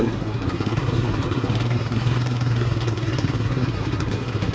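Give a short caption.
ATV engine running at a steady, even pitch with no revving.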